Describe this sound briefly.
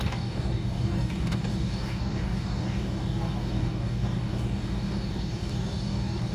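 A steady, low engine drone, an engine running at idle, with crew voices talking in the background and a few light knocks.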